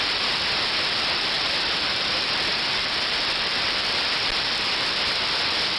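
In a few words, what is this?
static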